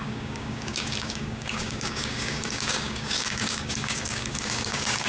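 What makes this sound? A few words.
paper wrapper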